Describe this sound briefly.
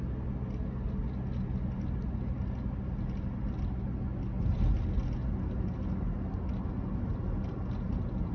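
A car cruising steadily, its engine and tyre drone unchanging.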